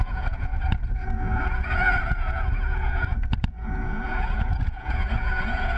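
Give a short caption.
Electric motor and geared drivetrain of an RC scale crawler truck whining at a steady pitch, over a low rumble, heard from a camera mounted on the truck. Occasional knocks as the chassis bumps over the snow.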